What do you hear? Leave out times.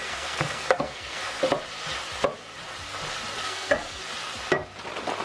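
Chicken and shredded vegetables sizzling steadily in hot oil in a pot as they are stirred with a wooden spoon.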